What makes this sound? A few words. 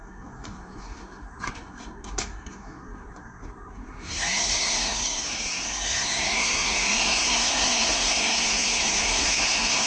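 rotary grinder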